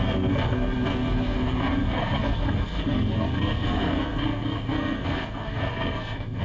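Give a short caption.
Dense rumbling, clattering noise over a steady low hum, slowly fading.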